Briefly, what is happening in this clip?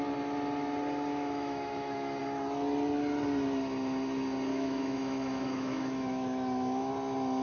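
Turbocharged Honda CBR1000RR drag bike's inline-four doing a burnout, the engine held at high, nearly steady revs while the rear tyre spins.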